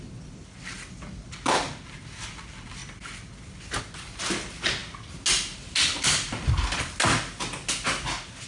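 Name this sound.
knocks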